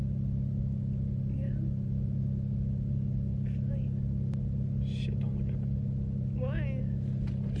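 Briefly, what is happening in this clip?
Steady low rumble of a car's running engine heard inside the cabin, with a few brief, faint vocal sounds over it.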